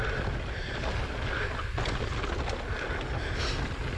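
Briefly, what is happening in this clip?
Wind buffeting the action-camera microphone while a mountain bike descends dirt singletrack, tyres rumbling and the bike rattling with many small knocks over rough ground.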